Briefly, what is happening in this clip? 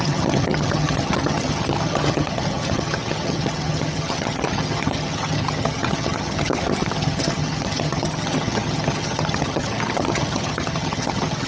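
Monsoon rain falling steadily, a constant hiss broken by many irregular sharp taps of large drops landing close by.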